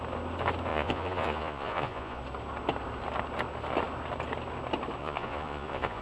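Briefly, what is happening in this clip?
Off-road vehicle driving slowly through deep mud ruts, heard from inside the cabin: a low steady engine hum under a constant patter of small knocks and crackles from mud and the bouncing suspension.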